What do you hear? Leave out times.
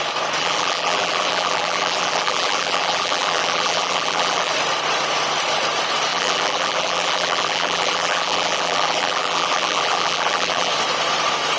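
Borewell drilling rig running steadily: a continuous, loud machine noise with a constant hum and no change in pitch.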